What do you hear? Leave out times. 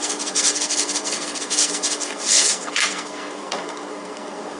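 Salt being dispensed over raw seasoned chicken wings.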